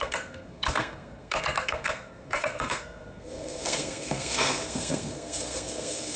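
Computer keyboard typing sounds, clicks in quick clusters of two to five keystrokes, for about four seconds. Then an abrupt change to a soft, uneven rustling noise of hands handling a paper planner.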